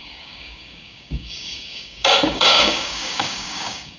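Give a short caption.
Close handling noises.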